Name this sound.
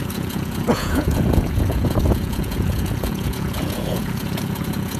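outboard motor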